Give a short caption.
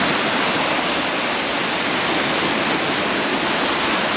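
Surf washing onto a sandy beach.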